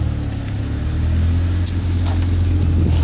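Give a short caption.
1995 Honda Del Sol's four-cylinder engine idling and surging.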